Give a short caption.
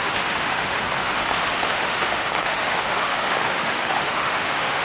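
Heavy rain falling steadily on a flooded street, an even hiss with a few sharp taps.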